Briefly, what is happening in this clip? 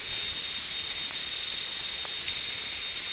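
LaserPecker 4 laser engraver at work marking a coloured-aluminium card: a faint, steady high-pitched whine over a low hiss.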